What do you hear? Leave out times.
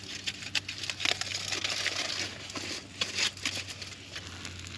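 A thin venison burger patty sizzling steadily as it fries in a frying pan.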